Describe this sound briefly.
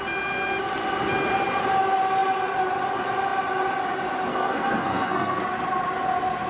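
Level crossing warning bells ringing in a steady alternating two-note pattern as a diesel-hauled freight train approaches.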